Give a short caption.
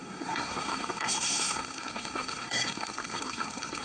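Hot pot simmering in an electric mess tin. There are three sharp metallic clinks.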